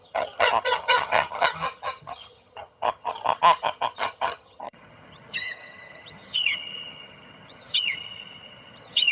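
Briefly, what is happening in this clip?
A loud, rapid run of waterfowl honking in several bursts, after a stretch of low steady outdoor background hiss.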